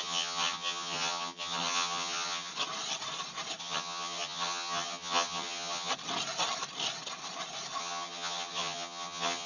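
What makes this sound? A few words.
ice auger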